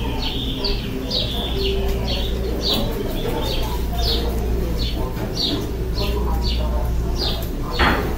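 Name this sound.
bird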